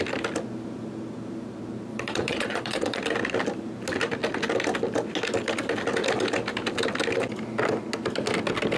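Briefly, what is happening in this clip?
Fast typing on a computer keyboard: quick runs of key clicks broken by short pauses.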